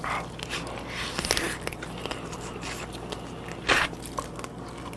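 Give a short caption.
Close-up eating sounds: biting, crunching and sucking on the shell and legs of raw soy-marinated swimming crab (ganjang gejang), with many short sharp cracks and wet chewing.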